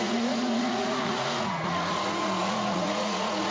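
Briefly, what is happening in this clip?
Engines of mud-bog vehicles revving hard as they drive through a mud pit, the pitch rising and falling, with crowd voices over them.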